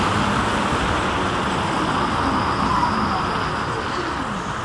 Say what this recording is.
Sound effects > Vehicles
Tram arrival and departure sequences including door chimes and wheel squeal. Wet city acoustics with light rain and passing cars. Recorded at Sammonaukio (19:00-20:00) using iPhone 15 Pro onboard mics. No post-processing applied.